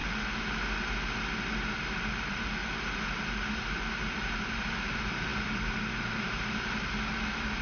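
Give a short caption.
Single-engine light airplane in flight: the piston engine and propeller make a steady, unbroken drone mixed with wind rush, heard from outside the fuselage under the wing.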